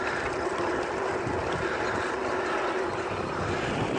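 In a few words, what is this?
wind noise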